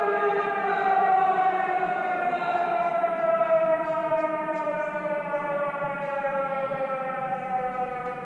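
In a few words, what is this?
siren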